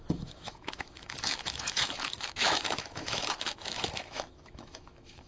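Foil wrapper of a 2011 Bowman Draft baseball card pack being torn open by hand and crinkled. It makes a dense crackling that is loudest about two and a half seconds in.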